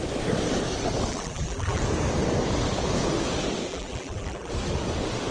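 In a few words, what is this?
ocean surf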